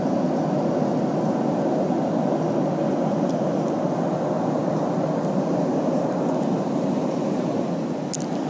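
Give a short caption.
Airliner cabin noise in flight: a loud, steady drone of engines and airflow heard from inside the passenger cabin, loud enough to drown out one's own voice.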